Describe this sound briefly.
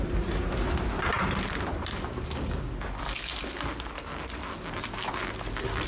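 A bunch of keys jangling as a key is worked into a door lock, amid scattered clicks and handling rustle.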